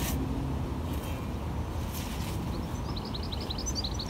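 A small bird's quick run of about ten short, high chirps around three seconds in, over a steady low outdoor rumble, with a couple of brief rustles of leaves.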